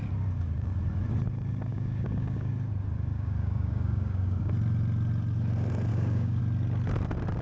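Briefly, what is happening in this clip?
Honda Steed V-twin motorcycle engine running at a steady cruise, its low engine note holding an even pitch.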